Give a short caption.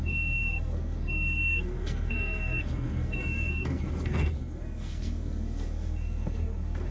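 Tram standing at a stop with a steady low hum from its equipment, while the door warning sounds.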